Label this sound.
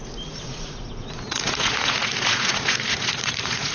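paper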